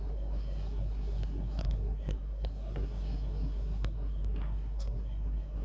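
Blackboard duster wiping chalk off a chalkboard, with short scrapes and knocks now and then. A steady low hum runs under it and is the loudest thing.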